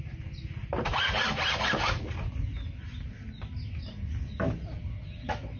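Bamboo being rasped: a quick run of scraping, sawing-like strokes lasting about a second, starting about half a second in, then two single light knocks later on.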